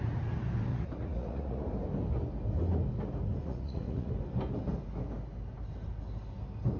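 Cabin running noise of a Joetsu Shinkansen Toki bullet train at speed: a steady low rumble with a few faint clicks from the track. The higher hiss drops away about half a second in.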